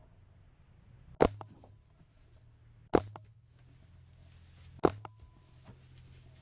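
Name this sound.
rifle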